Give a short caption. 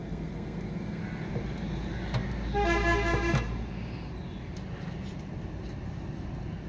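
Street traffic rumbling steadily.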